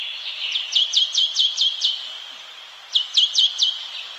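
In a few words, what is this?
animal call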